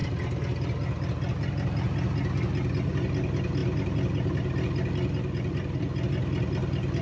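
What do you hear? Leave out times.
1963 Cadillac V8 idling steadily with its original belt-driven air-conditioning compressor engaged and pumping, a fast, even ticking on top of the steady engine sound.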